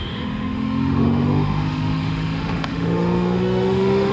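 Aprilia Tuono 660's parallel-twin engine accelerating hard through the gears. The revs climb steadily and drop back at each upshift.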